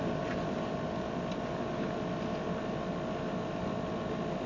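Steady hum of an idling vehicle with a faint steady tone running through it. There is a short click right at the start.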